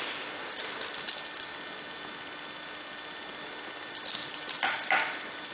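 Light metallic jingling and rattling in two bursts, about half a second in and again from about three and a half to five seconds in, as a cat swats a toy dangling from a sisal scratching post.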